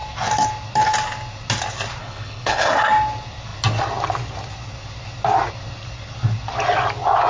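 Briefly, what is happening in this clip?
A spoon clinking and scraping against a bowl and a nonstick frying pan as spicy sauce is scraped out and stirred into the broth.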